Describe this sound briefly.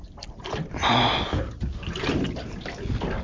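Seawater splashing and dribbling as a small squid is hauled up out of the water on a jig line and handled beside the boat.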